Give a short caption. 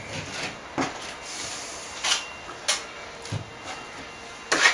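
Steel plastering knife scraping and clicking against the plaster and board as plaster is pushed up into a hole in a plasterboard ceiling: a series of short, irregular scrapes and taps.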